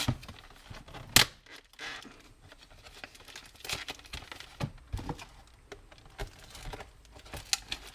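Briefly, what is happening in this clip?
Cardboard and plastic packaging of a toy building set being torn open and handled roughly: crinkling and tearing, with scattered sharp clicks and snaps.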